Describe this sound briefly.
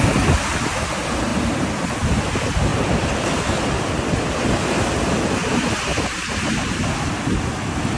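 Heavy surf breaking and washing over a rocky shoreline, rough seas stirred up by Hurricane Idalia, with wind buffeting the microphone.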